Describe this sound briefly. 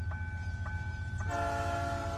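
Freight diesel locomotive sounding its several-note chord horn.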